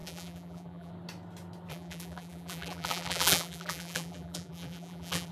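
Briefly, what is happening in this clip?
Light kitchen handling noises: scattered clicks, taps and plastic rustles as raw chicken pieces are moved with metal tongs, cut on a wooden cutting board and put into a plastic bag.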